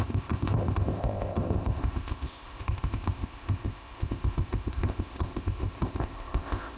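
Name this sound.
keyboard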